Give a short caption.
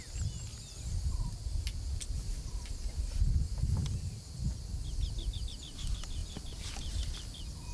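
Outdoor ambience: birds chirping high over a low, uneven rumble.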